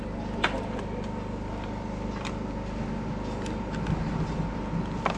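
Steady low mechanical hum of background ambience, with a few sharp clicks and faint distant voices.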